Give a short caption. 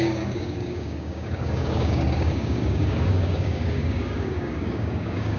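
Several winged sprint car V8 engines racing together, their overlapping engine notes rising and falling in pitch as the cars come past and lap the track.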